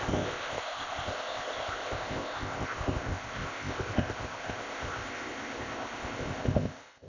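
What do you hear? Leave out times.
Ocean surf washing onto a beach, a steady rush of waves.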